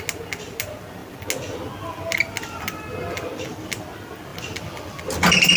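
Budgerigars in a cage: faint scattered clicks of beaks working on seed, with soft chirps, and a short louder call about five and a half seconds in.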